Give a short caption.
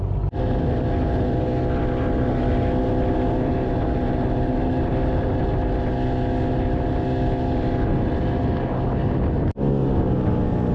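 Hangkai 15 hp outboard motor running under way, driving an inflatable boat across open water.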